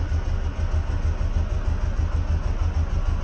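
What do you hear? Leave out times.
Kawasaki Ninja 300's parallel-twin engine idling steadily while still cold, shortly after a cold start.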